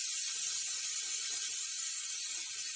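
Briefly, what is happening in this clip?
Chopped onion and bottle gourd sizzling in a nonstick frying pan with a steady hiss.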